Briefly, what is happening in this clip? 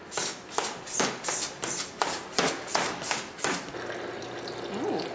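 Hot-drink dispenser machine making a cup of green tea. First comes a run of sharp, irregular clicks and spurts.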